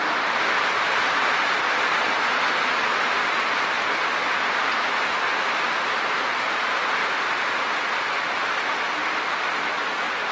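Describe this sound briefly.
Heavy rain pouring down steadily, a dense even hiss without breaks.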